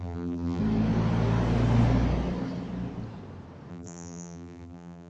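A motor vehicle driving past, its engine and tyre noise swelling to a peak about two seconds in and then fading away.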